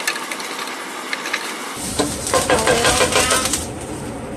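Grated garlic sizzling in hot oil in a skillet. About two seconds in, a spatula stirs and scrapes across the pan for a second or so, and it knocks once against the pan near the end.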